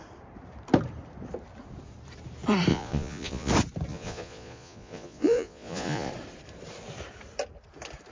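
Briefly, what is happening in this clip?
Handling noise from bags and gear being carried and loaded: a string of separate knocks, thuds and clicks, with a door among them.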